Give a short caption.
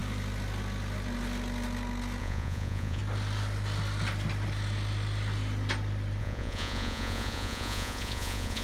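Long-reach excavator's diesel engine running steadily while its hydraulic arm digs.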